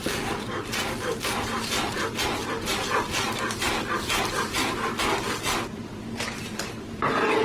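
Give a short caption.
Kitchen knife chopping chives on a wooden cutting board.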